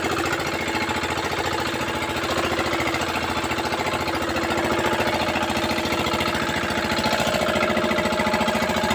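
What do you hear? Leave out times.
A small boat engine running steadily with a fast, even beat.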